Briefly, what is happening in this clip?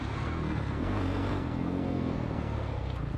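Honda CRF450 motocross bike's single-cylinder four-stroke engine at race pace, revving up and dropping off again and again as the rider accelerates, shifts and shuts off for corners.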